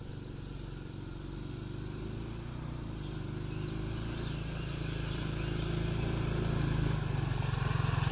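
Homemade off-road buggy's Bajaj 175cc single-cylinder engine running as the buggy drives toward the microphone, growing steadily louder. The sound changes abruptly just after the start.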